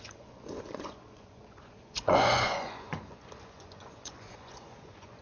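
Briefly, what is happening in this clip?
A person chewing a mouthful of cold buckwheat noodles and grilled rib meat, with a few light clicks of metal chopsticks against a steel bowl.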